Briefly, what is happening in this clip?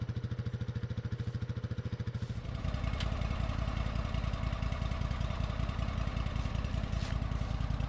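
ATV engine running steadily, with two sharp clicks.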